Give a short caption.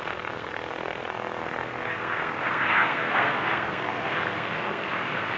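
Propeller aircraft engines running.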